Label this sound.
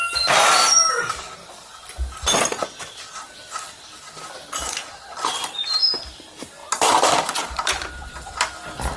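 rooster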